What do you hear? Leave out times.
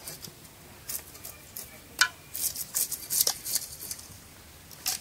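Katla fish being scaled and cut on a boti blade.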